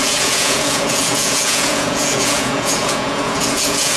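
Vegetable peeler scraping the skin off a raw carrot in repeated short strokes.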